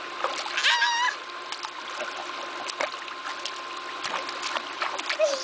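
A baby slapping the pool water with his hands: a run of small, irregular splashes.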